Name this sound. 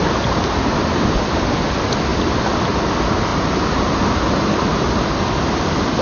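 stream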